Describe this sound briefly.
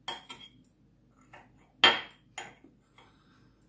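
Metal chopsticks and a metal spoon clinking against a stainless steel pot and a bowl: a dozen or so short, scattered clinks.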